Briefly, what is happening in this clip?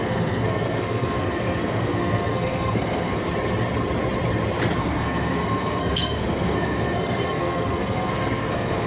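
TCM hydraulic metal-chip briquetting press running, with the steady hum of its hydraulic pump unit.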